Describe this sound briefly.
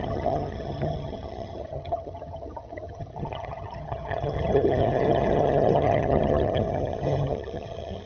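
Scuba diver breathing through a regulator, heard underwater.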